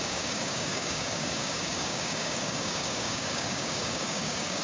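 River water pouring over a rock ledge and churning through rapids: a steady, even rush of white water.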